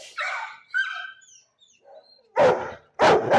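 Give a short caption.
A dog barking.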